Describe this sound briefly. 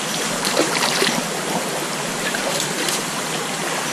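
Shallow gravel-bottomed stream flowing, a steady rushing of water, with a few short faint clicks and splashes here and there.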